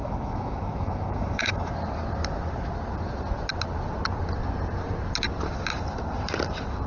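About six sharp clicks and taps, spaced irregularly, over a steady low hum.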